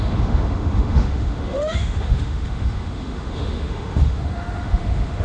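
A cat meowing twice: short calls that rise in pitch, about one and a half seconds in and again near the end.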